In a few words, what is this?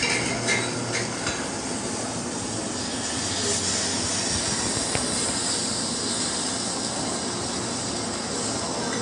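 utensils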